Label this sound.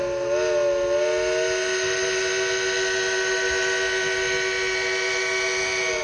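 steam whistle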